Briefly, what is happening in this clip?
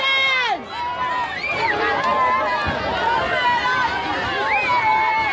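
Crowd of spectators, many of them children, shouting and calling out over continuous loud chatter.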